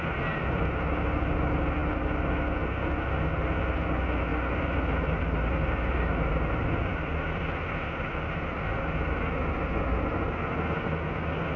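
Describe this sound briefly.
Interior sound of a Volvo B7RLE bus (Wright Eclipse 2) under way, heard from a seat near the rear: the steady, loud noise of its engine cooling fan and diesel engine, with a low hum underneath.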